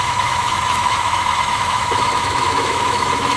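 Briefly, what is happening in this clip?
Mini-lathe running steadily with a constant high whine over a motor hum.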